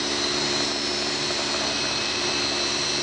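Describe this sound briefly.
BAE Hawk T1 jet trainers taxiing, their Rolls-Royce Turbomeca Adour turbofan engines giving a steady high whine over a constant rush.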